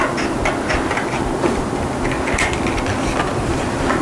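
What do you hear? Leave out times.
Scissors snipping through thin card, heard as faint, uneven small clicks.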